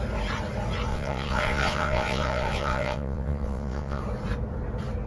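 Wooden spatula stirring and scraping thick curry gravy in a non-stick pan, over a steady low hum, with a faint wavering tone about one and a half to three seconds in.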